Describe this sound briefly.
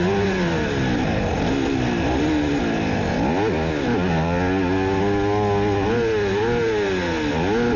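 Husqvarna FC250 four-stroke single-cylinder motocross engine, heard on board from a GoPro as the bike is ridden hard around a track. Its pitch climbs and drops over and over as the throttle is opened and closed.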